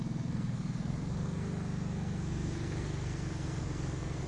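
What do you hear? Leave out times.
Quad (ATV) engine running under load, its pitch rising and falling with the throttle as it wades through muddy water, over a steady wash of splashing.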